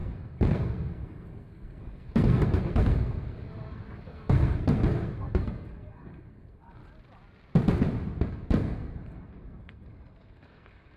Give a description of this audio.
Traditional Festivals, Fireworks sound, Traffic Sound, Please turn up the volume a little. Binaural recordings, Sony PCM D100+ Soundman OKM II